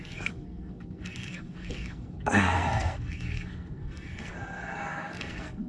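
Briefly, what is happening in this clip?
A man breathing hard.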